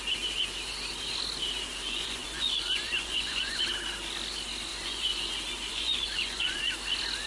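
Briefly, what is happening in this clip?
Dense night chorus of frogs and insects: many short, high chirps overlapping without a break.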